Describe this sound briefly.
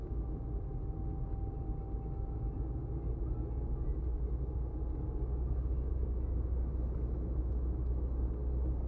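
Steady low rumble of a car's engine and tyres heard from inside the cabin while driving.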